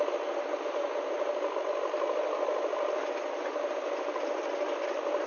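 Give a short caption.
JCB backhoe loader's diesel engine running at a steady speed, a constant drone with a few faint clicks over it.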